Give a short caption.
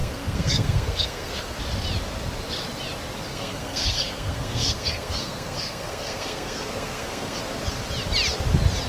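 Swallows calling around their mud nests.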